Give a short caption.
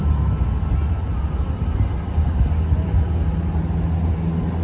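Diesel commuter train running at the platform: a steady low engine hum and rumble.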